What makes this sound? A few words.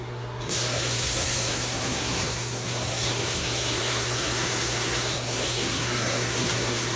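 rushing hiss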